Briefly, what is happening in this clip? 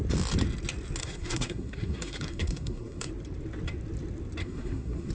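Wind rumbling on the microphone of a handlebar-mounted camera while riding, with frequent small rattles and clicks from bumps in the path.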